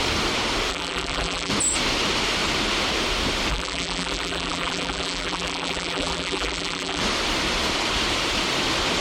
Soundscapes > Nature
White-throated sparrow / Bruant à gorge blanche Tascam DR-60 LOM Uši Pro (pair)
chirp, birds, bird, field-recording, nature